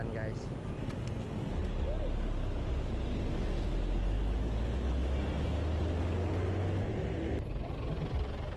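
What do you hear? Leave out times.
Wind noise rumbling on a camera microphone on a moving bicycle, mixed with tyre noise and passing road traffic.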